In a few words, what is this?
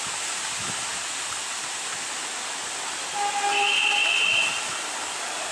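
train horn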